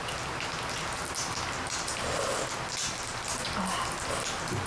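Pork belly sizzling on an electric grill plate: a steady crackling hiss with scattered pops of spitting fat.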